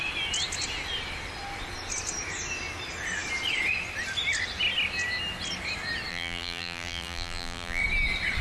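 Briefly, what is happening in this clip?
Many small birds chirping and twittering without pause.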